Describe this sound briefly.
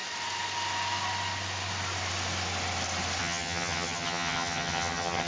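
Steyr-Puch Pinzgauer off-road truck's engine running as it ploughs through deep snow toward the camera, growing steadily louder as it comes close and passes alongside.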